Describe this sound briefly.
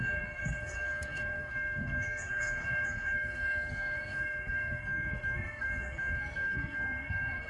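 Adelaide Metro 4000 class electric multiple unit arriving and standing at the platform, giving a steady high-pitched electrical whine over a low rumble.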